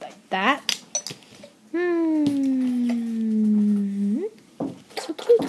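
A voice holding one long vowel for about two and a half seconds, starting about two seconds in, sliding slowly down in pitch and turning up at the end. Light clicks of a small plastic toy and its clear plastic box being handled, mostly near the end.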